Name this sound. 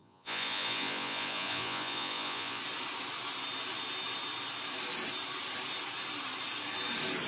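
hair styler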